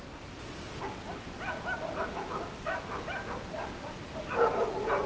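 Dogs barking repeatedly in short calls, a few a second, with the loudest run of barks about four and a half seconds in.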